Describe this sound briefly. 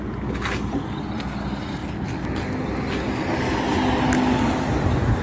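Road traffic passing on a highway.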